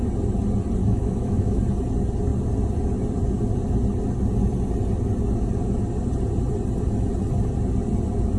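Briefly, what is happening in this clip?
Steady low rumble of a car idling in park, with a faint steady hum under it.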